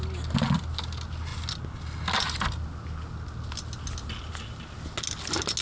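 Peaches and a fruit-picker pole knocking and thudding in a plastic bucket: a sharp knock about half a second in, another about two seconds in, and a quick run of knocks near the end, over steady outdoor background noise.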